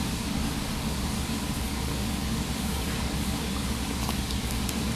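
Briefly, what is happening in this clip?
Steady room noise: an even hiss over a low hum, with no distinct events.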